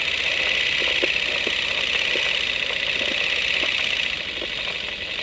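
A small machine running steadily with a fast, even whirr and clatter, dropping in level near the end.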